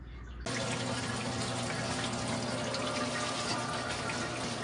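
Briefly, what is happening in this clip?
A faint low hum.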